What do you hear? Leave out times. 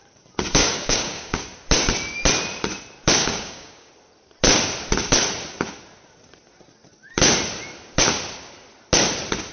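A 240-shot aerial fireworks cake firing shot after shot.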